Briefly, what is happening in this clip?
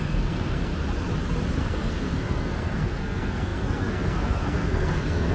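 Steady city street traffic noise: car and motorbike engines running and passing.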